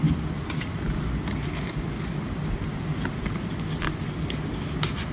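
Pokémon trading cards sliding and flicking against each other as a stack is handled and rearranged in the hands: soft, irregular clicks and rustles over a low steady hum.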